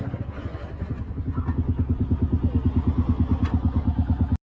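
Dirt bike engine idling with an even, pulsing beat of about ten a second as the bike comes to a stop, growing louder about a second in. The sound cuts off suddenly near the end.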